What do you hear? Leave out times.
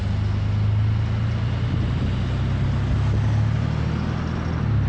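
Car driving along a street, heard from inside with the window open: steady road rumble mixed with wind buffeting the phone's microphone.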